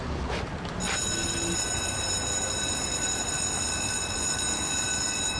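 Electric school bell ringing for the start of class: a steady metallic ring that starts suddenly about a second in and cuts off abruptly just before the end.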